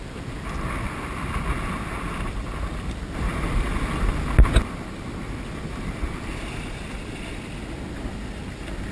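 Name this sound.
boat drifting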